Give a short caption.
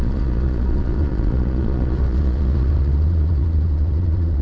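Airliner jet engines at takeoff thrust heard from inside the cabin over the wing.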